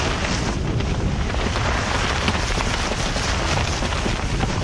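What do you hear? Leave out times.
Strong wind buffeting the microphone over the rush of waves along the hull, with the deflated spinnaker flogging and flapping close by as it is hauled down in a blow.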